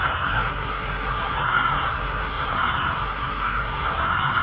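Vintage Oliver tractor engine idling steadily, with an even hiss over it.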